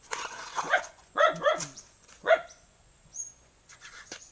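A dog barks three times, two quick barks about one and a half seconds in, then one more a moment later. A light rustle of banana-heart bracts being peeled comes just before.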